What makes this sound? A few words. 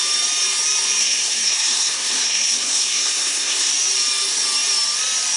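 belt sander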